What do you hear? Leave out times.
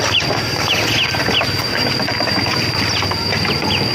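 Footsteps on a concrete lane with a steady high-pitched whine and short high chirps in the background.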